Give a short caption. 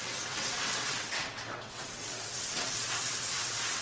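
Red abrasive hand pad scrubbing Rubio Monocoat two-part oil finish into a walnut slab.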